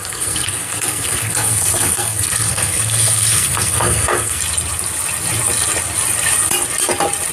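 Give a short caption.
Sliced onions sizzling in hot mustard oil in a pressure cooker.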